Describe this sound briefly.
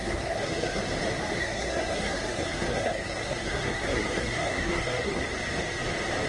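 Engine room of a World War II Liberty ship under way: the triple-expansion steam engine running, a loud steady machinery noise with a thin, constant high whine over it.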